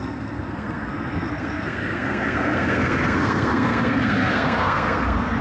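A vehicle passing by: a steady rushing noise that swells to its loudest about halfway through and then fades away.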